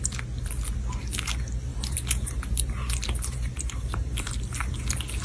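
Small kittens making faint, irregular clicking and smacking mouth sounds, like chewing, over a steady low hum.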